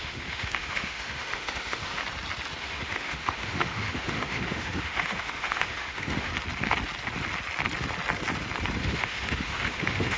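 Wind buffeting the microphone of a phone mounted on a moving bicycle, a gusting low rumble, with steady crackling and scattered ticks from the ride over the road.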